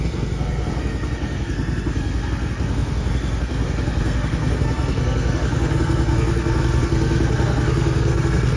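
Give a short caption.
Turbocharged Harley-Davidson V-twin motorcycle engine running.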